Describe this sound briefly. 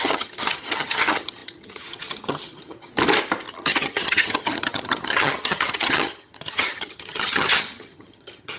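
Foil trading-card packs crinkling as they are handled, pulled from a box and stacked, with packs being torn open. The crackling comes in irregular clusters.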